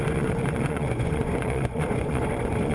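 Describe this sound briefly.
3DM urethane skateboard wheels rolling fast over coarse asphalt, a loud steady roar picked up close by a camera mounted on the board beside the truck.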